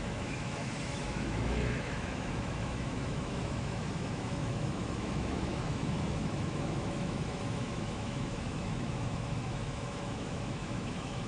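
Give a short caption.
Steady street traffic noise, a continuous low rumble with no distinct events.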